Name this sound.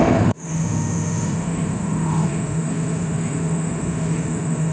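cicada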